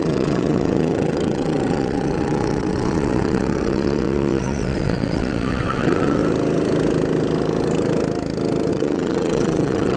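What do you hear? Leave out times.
Go-kart engine running hard at race pace, its note dropping off briefly several times as the kart slows for corners and climbing back under acceleration.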